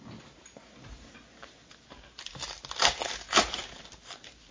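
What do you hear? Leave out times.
Foil wrapper of a baseball card pack crinkling and tearing open by hand. Soft handling rustles come first.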